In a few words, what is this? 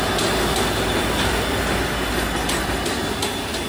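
freight train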